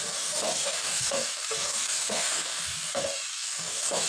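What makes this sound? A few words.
frying rice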